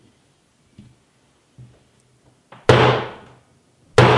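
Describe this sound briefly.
Steel parts of a Pratt Burnerd three-jaw lathe chuck being handled during reassembly.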